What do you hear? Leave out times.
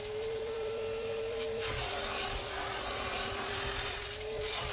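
Upholstery extractor's vacuum motor running while its hand tool is drawn over a fabric car seat. The motor's pitch steps up and down with each stroke.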